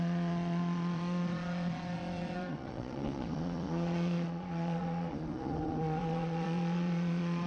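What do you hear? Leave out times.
1991 Honda Civic EF hatchback's D16 inline-four engine heard from inside the car's cabin under race load, its note climbing and falling as the car accelerates and slows through the corners, with a few abrupt pitch changes.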